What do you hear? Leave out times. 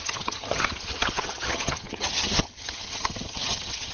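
Plastic packaging crinkling and crackling as it is handled and pulled open by hand, almost without pause, with scattered sharper crackles.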